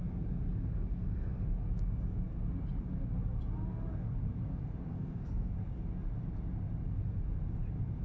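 Steady road and engine noise inside a moving car's cabin: a low, even drone of tyres and engine at cruising speed.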